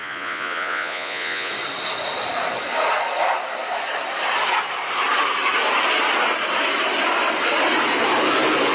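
Twin Pratt & Whitney F119 turbofans of an F-22 Raptor in a low display pass: dense jet noise with a faint high whine early on, growing steadily louder to a peak near the end, then starting to fall away.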